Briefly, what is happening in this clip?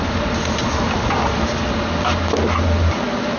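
TIG welding arc making fusion tacks on 304 stainless steel tubing at 200 amps.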